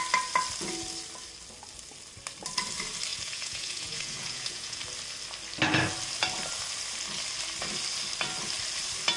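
Spices and chopped ginger sizzling in hot oil in a nonstick pot, stirred with a wooden spatula that clicks against the pot; sliced onions go in partway through and the stirring and sizzling carry on, with a louder knock about five and a half seconds in.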